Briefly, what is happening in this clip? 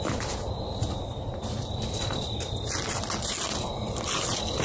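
Footsteps crunching through dry leaf litter, a scattering of soft, irregular steps and rustles, with a thin high insect trill that comes and goes behind them.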